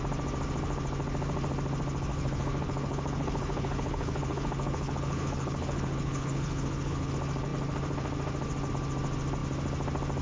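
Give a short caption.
Helicopter in flight: a loud, steady drone with a strong low hum that does not change.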